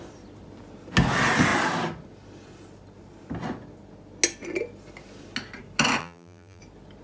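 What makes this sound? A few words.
glass bowl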